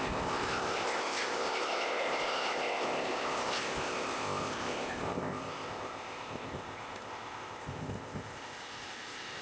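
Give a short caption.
Intermodal freight train of container and swap-body flat wagons rolling past at speed: a loud, steady rumble and clatter of wheels on rail with faint high whining tones.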